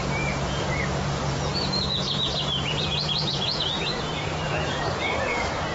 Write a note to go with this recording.
microphones pointed into a small groove. bird cutting air with its sharp chirp. swoosh of bushes. creaking branches. cars and dogs in activity in the distance.